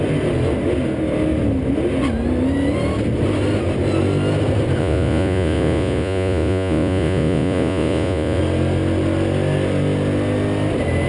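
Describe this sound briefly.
A Stock Car Brasil race car's V8 engine heard from inside the cockpit.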